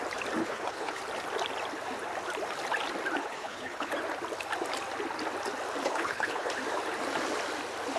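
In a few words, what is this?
river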